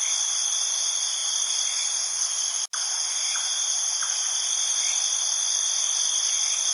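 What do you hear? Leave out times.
Steady night chorus of crickets and other insects: two continuous high-pitched trills layered together, with faint short chirps beneath.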